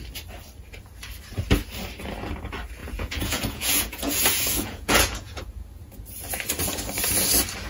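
A vinyl LP being worked out of its paper inner sleeve and cardboard jacket: faint, irregular paper rustling and sliding with small clicks, and a sharp knock about one and a half seconds in.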